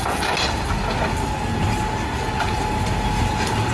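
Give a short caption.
Caterpillar excavator demolishing buildings: the machine runs with a low rumble under a steady whine.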